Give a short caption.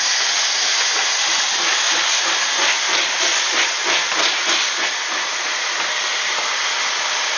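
Hudswell Clarke 0-6-0 saddle-tank steam locomotive working hard as it passes.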